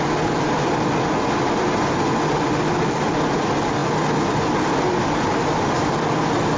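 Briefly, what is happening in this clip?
Siemens VAL 208 rubber-tyred driverless metro train running through a tunnel, heard from inside the car: steady running and rolling noise with a motor whine.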